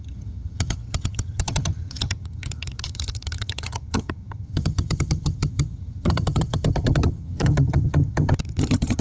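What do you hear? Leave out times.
Clear plastic sticky tape crinkling, sticking and peeling right against a microphone, heard as many close, sharp crackles and scrapes.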